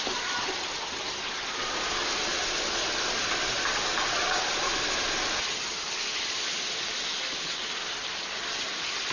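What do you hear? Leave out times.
Bamboo shoots and preserved pork sizzling in a stainless-steel pan with a steady frying hiss. A wooden spatula stirs them, with short scrapes scattered through.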